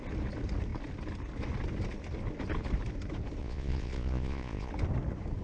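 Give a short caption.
Riding noise from a Giant Reign E+1 electric mountain bike going down a rough, wet trail: tyres rumbling and the bike rattling over the ground, with wind buffeting the microphone.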